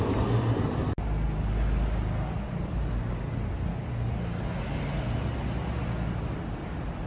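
Road traffic: a car drives past close by, then the sound cuts off abruptly about half a second in and gives way to a steadier low rumble of traffic with a hiss.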